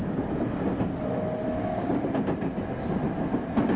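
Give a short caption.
Running sound of a Meitetsu 3100 series electric train accelerating: the traction motor whine rises slowly and steadily in pitch over rumbling rail noise.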